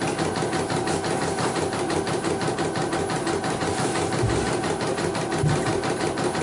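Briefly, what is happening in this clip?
CNY computerized embroidery machine stitching a design into stabilizer in its hoop, a steady rapid run of needle strokes with the hoop mechanism moving. It is a test run after repair of a machine that came in completely dead.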